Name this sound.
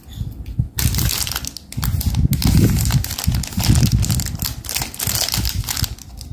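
packing wrapper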